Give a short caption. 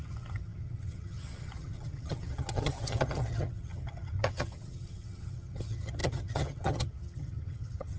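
Boxed Funko Pop figures being handled and shifted on a shop shelf: scattered clicks, knocks and rustling scrapes of cardboard and plastic-window boxes, over a steady low hum.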